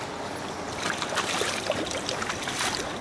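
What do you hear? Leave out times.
Shallow river water running and lapping steadily, with scattered small splashes and trickles as a landing net is moved about in it.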